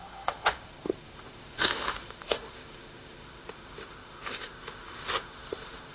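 Plastic wrapping on a small trading-card box crinkling and tearing as it is opened by hand, in short crackling bursts, loudest about one and a half seconds in.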